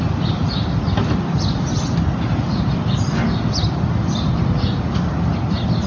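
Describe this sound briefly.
Many small birds chirping in quick, overlapping short calls, over a steady low rumble.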